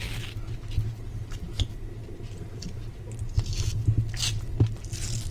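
Thin skin being peeled by hand off a salt-and-vinegar-cured chub mackerel fillet: soft tearing and rubbing with scattered small clicks as the fingers work along the fish on the board, over a steady low hum.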